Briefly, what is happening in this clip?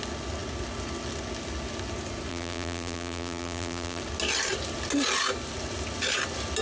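Minced meat and tofu sizzling in a wok.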